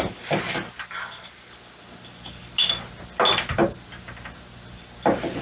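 A few sharp clicks and knocks, the loudest cluster about halfway through: a power resistor and multimeter test probes being handled and set down on a wooden workbench.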